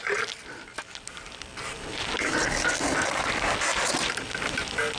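Styrofoam retaining-wall pieces scraping and crackling as they are handled and pressed into place with construction adhesive, in irregular short clicks that grow louder after about two seconds.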